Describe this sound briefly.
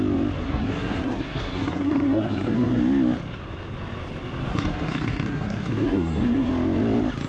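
Off-road dirt bike engine under constant throttle changes, its pitch rising and falling in quick, repeated revs as the rider accelerates and backs off along the trail.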